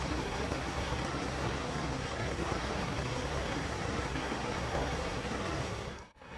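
Fire engine's diesel engine idling steadily at close range. The sound drops out briefly near the end.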